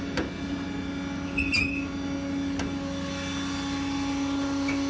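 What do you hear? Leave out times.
The truck's 6.7 Power Stroke diesel idling with a steady hum, joined by several sharp metal clunks and clicks as utility-body compartment doors and latches are worked.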